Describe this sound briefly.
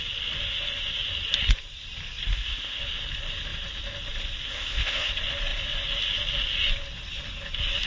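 Mountain bike rolling fast down a gravel flow trail, heard from the rider's camera: steady wind and tyre rumble with a constant hissing buzz, broken by several sharp knocks as the bike hits bumps and lands jumps.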